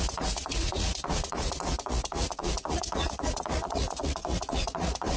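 Cylindrical granite stone roller rolled and pressed back and forth on a wet granite grinding slab (ammi), crushing unpeeled garlic cloves: a rapid, uneven series of stone-on-stone knocks with grinding and rubbing.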